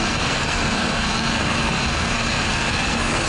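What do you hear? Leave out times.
Steady background hiss with a low hum, and faint high chirps recurring at irregular intervals.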